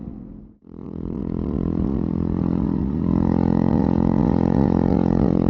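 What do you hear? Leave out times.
KTM 690 Duke's single-cylinder engine on the move, pulling hard through the gears in several surges of rising pitch with the throttle eased off in between. After a brief dropout it settles into a steady cruise.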